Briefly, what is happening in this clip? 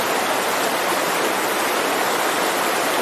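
Small river flowing, a steady unbroken rush of water.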